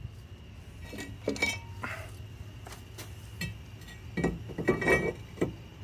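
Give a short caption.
Brake rotor being slid by hand over the wheel studs onto the hub, giving a series of short metallic clinks and knocks, some ringing.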